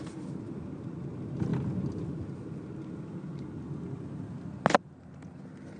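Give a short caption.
Car driving, heard from inside the cabin: steady low road and engine noise.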